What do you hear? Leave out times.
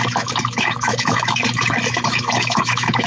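Small tabletop fountains' water jets splashing continuously back into their plastic tubs, a dense pattering of droplets over a steady low hum.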